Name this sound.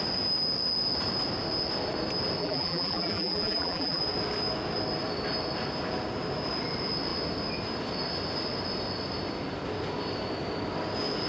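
train wheels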